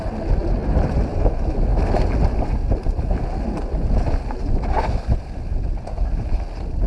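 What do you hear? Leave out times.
Mountain bike running fast down a leaf-covered dirt trail, picked up by a GoPro on the ride: a constant low rumble of wind and tyres over the ground, with frequent knocks and rattles from the bike over bumps.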